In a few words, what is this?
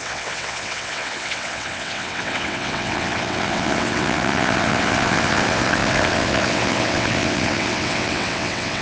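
fountain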